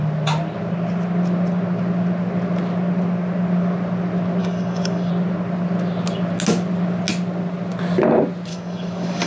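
Pliers clicking and clunking against a Toro two-stroke mower's carburetor and fuel-line fitting: two or three sharp clicks, then a louder clunk about seven and a half seconds in, over a steady low hum.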